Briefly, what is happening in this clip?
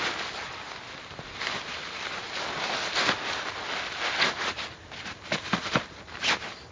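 Rustling of a tarp being gathered and folded by hand, with irregular crackles and a few footsteps on the forest floor.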